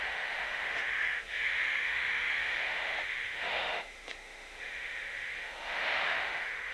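Cockpit radio static: a band of hiss that switches off and on several times, with two broader rushes of noise about three and a half and six seconds in.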